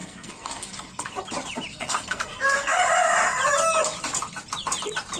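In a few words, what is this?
chicken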